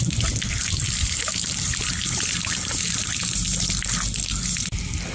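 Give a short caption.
Water spraying from a garden hose nozzle, splashing as a dog drinks and bites at the stream.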